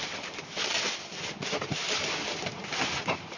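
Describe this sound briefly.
A plastic courier mailer bag and bubble wrap crinkling and rustling in uneven spurts as a wrapped box is pulled out by hand, with a few small clicks.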